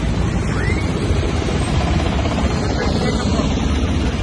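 Steady traffic noise from a busy street of motorbikes, tuk-tuks and cars, a continuous low rumble with no single standout event.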